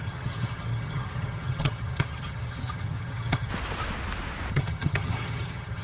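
Sharp thuds of a football being struck and caught: two loud strikes about three seconds apart, each followed by a lighter knock of the ball into goalkeeper gloves or onto the turf, with another knock between them. A steady low rumble, like wind on the microphone, runs underneath.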